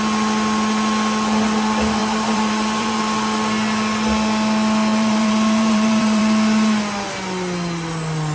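Hamilton Beach centrifugal juicer's motor running with a steady whine. About six and a half seconds in it is switched off and spins down, its pitch falling.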